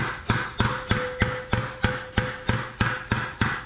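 Hammer blows on a steel eye hook welded to a hollow steel water tank, about three a second in a steady run. The tank rings on with a steady tone between the strikes.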